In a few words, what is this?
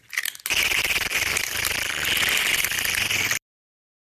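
eating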